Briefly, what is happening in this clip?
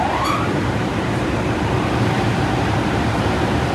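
JR Freight EF210 electric locomotive standing with its equipment humming steadily.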